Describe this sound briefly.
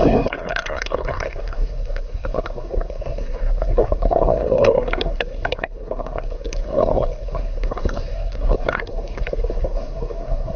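Muffled churning and gurgling of water heard underwater as people swim close by.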